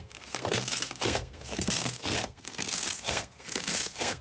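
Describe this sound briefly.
Thick, airy slime being kneaded, squeezed and pulled apart by hand, giving dense, irregular crackling and popping of trapped air and tearing.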